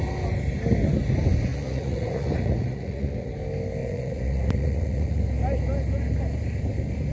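Steady low rumble of wind buffeting the microphone, with faint voices calling across the water about five and a half seconds in.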